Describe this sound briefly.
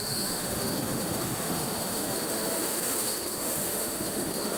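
Steady rushing wash of sea surf on the beach, with crickets trilling at one high, steady pitch.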